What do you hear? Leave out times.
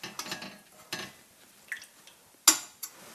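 Metal slotted spoon clinking against a stainless steel pot in scattered light taps as boiled artichokes are scooped out of the pot.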